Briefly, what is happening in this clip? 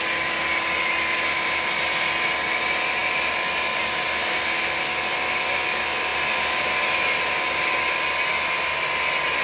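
Pressure washer running with a steady motor tone while an ArmorAll foam cannon sprays a hissing jet of foam.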